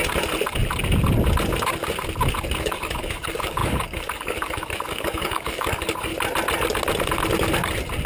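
Mountain bike clattering down a rocky trail and stone steps: rapid, irregular rattles and knocks from the chain, frame and tyres striking rock. A deeper rumble comes between about a half and one and a half seconds in.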